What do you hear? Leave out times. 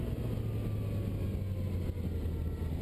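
Motorcycle engine running under way.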